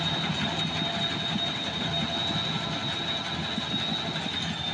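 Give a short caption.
New Holland 8060 combine harvester working through a rice crop: its diesel engine and threshing machinery run steadily under load with a constant high whine.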